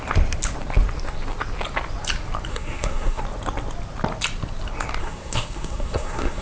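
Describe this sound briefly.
Close-up eating sounds of a person eating rice and fish curry with her hand: wet chewing and mouth smacks, with the squish of fingers mixing rice on a steel plate, made up of many short, irregular clicks.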